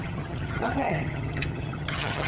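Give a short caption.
Swimming pool water sloshing and trickling as people swim, over a steady low hum. Short distant voices call out a few times.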